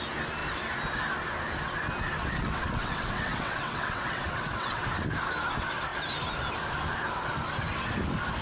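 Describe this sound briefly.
Gusty wind buffeting the microphone near a small wind turbine spinning.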